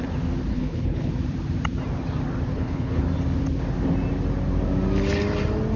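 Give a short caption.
A motor engine running steadily, its drone gliding slowly in pitch.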